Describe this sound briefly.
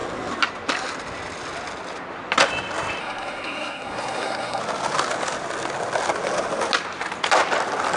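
Skateboard wheels rolling over stone paving, with sharp clacks of the board striking the ground a few times.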